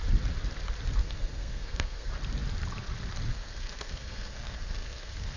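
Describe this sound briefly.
Steady rain falling on open water, with scattered single drops ticking sharply through the hiss.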